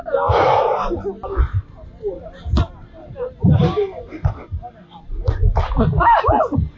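A volleyball being struck by players' hands and forearms during a beach volleyball rally: several sharp slaps, the loudest about two and a half seconds in, with short shouts from the players in between. The sound is muffled by a wind cover on the camera's microphone.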